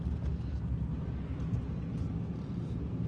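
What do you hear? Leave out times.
A car driving along a paved lane, heard from inside the cabin: a steady low rumble of engine and tyres.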